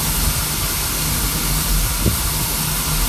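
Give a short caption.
Peckett saddle-tank steam locomotive standing in steam, hissing steadily, with a low steady hum underneath.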